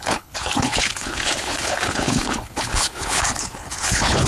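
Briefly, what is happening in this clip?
Irregular knocks, scrapes and rustling from a handheld camera being picked up and moved around under a truck.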